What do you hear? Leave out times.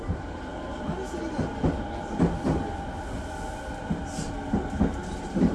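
Inside a moving electric commuter train: a steady low rumble with irregular clacks and knocks of the wheels over the rail joints, and faint steady whining tones over it.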